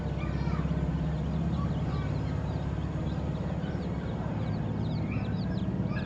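A brood of baby chicks peeping: many short, high, falling cheeps, overlapping throughout. A steady low rumble runs underneath.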